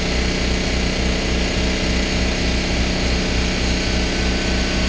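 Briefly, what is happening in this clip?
Compressed-air spray gun hissing as it sprays paint onto a car hardtop.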